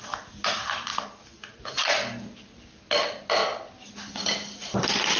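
Plastic dough scraper working risen dough out of a glass bowl onto a floured worktop: a series of faint, short scrapes and knocks of scraper and bowl, loudest about two seconds in.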